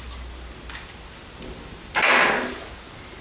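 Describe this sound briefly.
Light clicks and scraping from a wire stripper cutting and stripping a hookup wire.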